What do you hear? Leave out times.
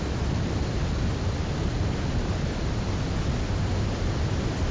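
Onboard sound of an EPP foam FPV plane in flight: the electric motor and propeller whine over wind rush.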